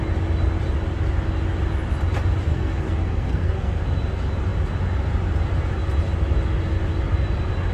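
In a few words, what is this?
jet engine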